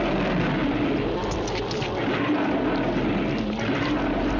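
Film soundtrack playing a steady, dense roaring rumble with a faint low drone under it, from the movie's explosive climax.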